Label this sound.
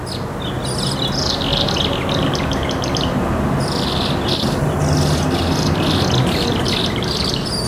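bird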